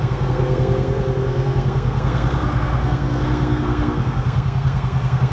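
Polaris RZR side-by-side engine idling: a steady low drone with a fast, even throb.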